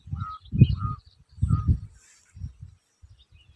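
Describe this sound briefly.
A bird calls four short repeated notes, with faint high chirps around them, over uneven low rumbles of wind buffeting the microphone.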